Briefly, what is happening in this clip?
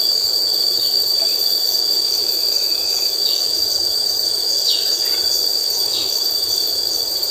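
Tropical forest insect drone: one steady high-pitched tone.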